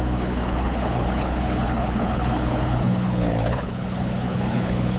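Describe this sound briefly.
Baumalight mini skid steer's engine running steadily while the machine is driven.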